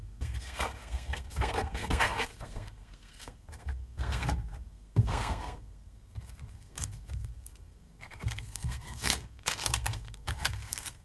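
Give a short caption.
Paper sleeves and glass photographic plates being handled in a cardboard box: paper sliding, rubbing and rustling, with scattered light knocks.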